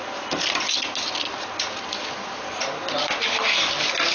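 Light clicks and taps of small plastic connectors and wire ends being handled on a table: a cut USB cable and a USB OTG connector picked up in the fingers, about half a dozen separate clicks.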